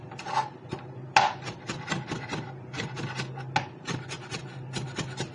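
Cleaver chopping rapidly on a plastic cutting board, several strokes a second, mincing raw anchovies.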